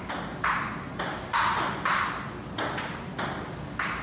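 Table tennis rally: a celluloid ball clicking off the paddles and bouncing on the table, a rapid, regular stream of sharp pings about three a second, every other one louder. A steady low hum runs underneath.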